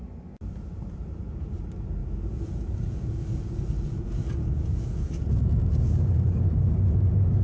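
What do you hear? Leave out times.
Low rumble of a small hatchback driving, heard from inside the cabin.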